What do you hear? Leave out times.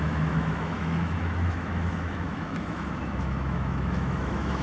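Heavy diesel truck engines pulling past on a highway, with road noise.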